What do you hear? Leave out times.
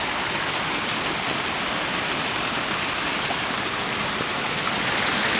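Water rushing and splashing through a canal lock gate.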